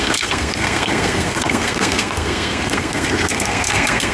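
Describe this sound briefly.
Thin steel wire being wrapped and twisted around a wooden stake and crosspiece with pliers.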